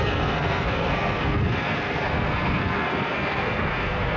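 Airbus H145 twin-turbine helicopter passing overhead as it climbs away after takeoff: a pulsing beat from the main rotor over the steady whine of the turbines, getting a little quieter toward the end.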